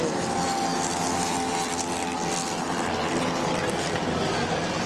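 70cc two-stroke racing scooter engines buzzing at high revs, a steady drone with a faint whine that drifts slowly in pitch.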